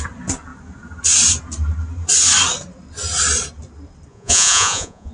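A man breathing hard through push-ups: five forceful exhales about a second apart. Under them is a steady low rumble of wind on the microphone.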